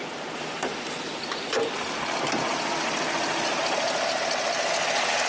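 Hood latch clicking about three times as the hood of a 2014 Chevy Silverado is released and lifted, then the running V8 and its ramped-up cooling fan whooshing steadily, growing louder as the engine bay opens; the fan is working hard because the engine is overheating.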